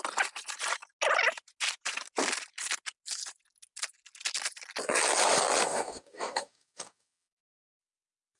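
Rustling and crinkling of bubble wrap and packing paper as wrapped steel armour pieces are lifted from a cardboard box and unwrapped: a string of short rustles, with one longer, louder crinkle about four and a half seconds in, stopping about six and a half seconds in.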